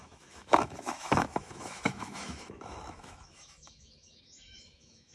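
Handling of an old cardboard bullet box with metal-reinforced corners: a few sharp knocks and scrapes between about a half and two and a half seconds in, the loudest about half a second in, as it is turned over. Faint bird chirps near the end.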